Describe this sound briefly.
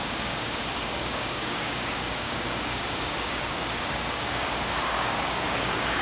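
Steady rushing noise of jet engines and weather at the microphone.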